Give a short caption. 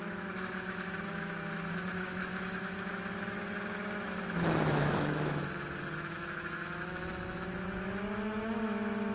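Hoverthings Flip Sport FPV quadcopter's brushless motors and propellers whirring steadily, heard from the onboard camera.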